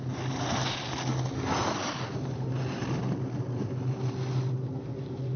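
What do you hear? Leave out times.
Skis carving and scraping over packed snow in repeated swishes that swell and fade, over a steady low mechanical hum.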